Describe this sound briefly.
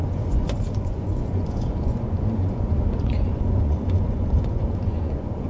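Steady low rumble of a car's engine and tyres heard from inside the cabin while driving.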